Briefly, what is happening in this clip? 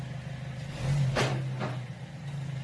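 Mercedes-Benz SLC200's turbocharged four-cylinder running through an aftermarket sport resonator exhaust: a steady low drone, with a few short clatters along the way.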